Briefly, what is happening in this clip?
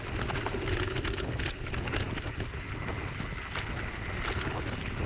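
Mountain bike riding over a rocky, loose-stone trail: constant wind rumble on the microphone, with the tyres crunching over gravel and frequent rattles and knocks as the bike bounces over rocks.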